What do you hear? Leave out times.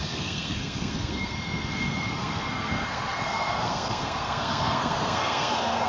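Light twin-engine propeller airplane landing and rolling out on the runway: a continuous engine drone that swells and fades in loudness several times.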